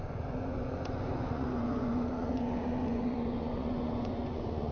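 Motorcycle engine running steadily under a dense low rumble, with a steady hum that sits for most of the stretch and fades near the end.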